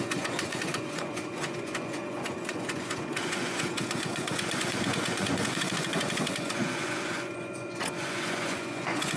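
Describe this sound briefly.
Industrial post-bed sewing machine stitching leather boot uppers.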